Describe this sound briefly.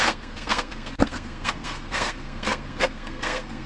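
Steel trowel scraping tile adhesive across the back of a ceramic tile, in short, irregular strokes, buttering the tile before it is set.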